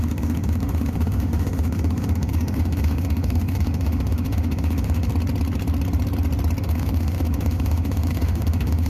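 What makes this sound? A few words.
race car engine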